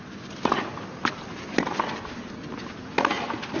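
Tennis ball struck by rackets during a rally on a clay court: the serve about two-thirds of a second in, a bounce, the return, then a hard forehand a little after three seconds, each a single sharp pop.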